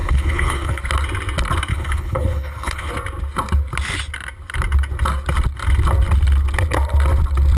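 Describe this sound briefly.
Steady low rumble of wind and riding noise on a moving camera's microphone along a rough dirt trail.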